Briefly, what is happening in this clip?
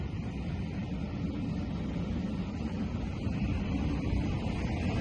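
Rake of passenger coaches running through a station, a steady rumble of wheels on rails.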